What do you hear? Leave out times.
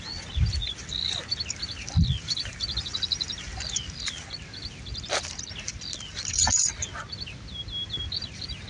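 Wild birds singing, with many quick high chirps and trills over a faint low rumble.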